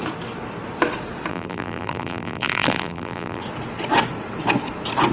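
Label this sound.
cardboard box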